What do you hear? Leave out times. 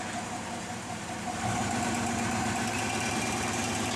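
Toyota Hilux rock crawler's engine working in throttle bursts as the truck crawls up a rock step. It runs quietly between pulls.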